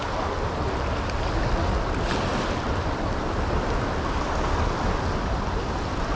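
Steady wind and the rush of a fast-moving tidal current, an even noise with a low rumble.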